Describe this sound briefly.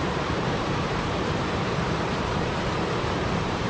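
Waterfall running steadily: an even rush of falling water with no breaks or changes.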